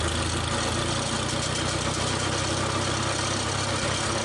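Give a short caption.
Plymouth narrow-gauge industrial locomotive's engine running steadily close by.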